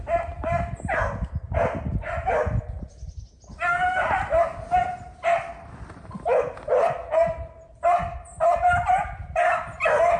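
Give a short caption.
Beagles baying in quick runs of short cries as they run a rabbit's track.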